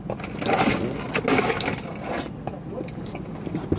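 A person eating an ice cream cone close to the microphone: a scatter of short sharp clicks and crunches from biting and chewing the cone, with a couple of brief rustles.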